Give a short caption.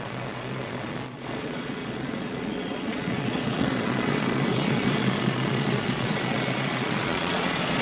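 Alexander Dennis Enviro200 single-decker bus pulling into a stop, its engine running with a steady low hum.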